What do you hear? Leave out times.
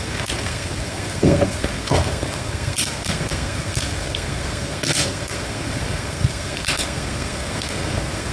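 Plastic Lego bricks clicking as they are handled and pressed onto a model: faint, irregular clicks.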